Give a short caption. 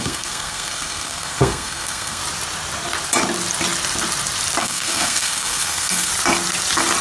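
Chopped onions sizzling in hot oil in a metal kadai, sautéing until lightly golden, with a metal spatula scraping and clicking against the pan as they are stirred.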